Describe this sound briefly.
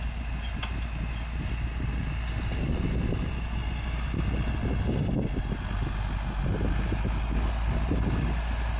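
Massey Ferguson 3060 tractor engine running steadily under load while pulling a disc harrow through ploughed soil, with scattered knocks in the first part.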